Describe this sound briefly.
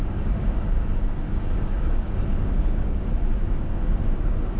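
Steady low rumble of a car travelling along a highway, heard inside the cabin: tyre and running noise, even throughout with no sudden sounds.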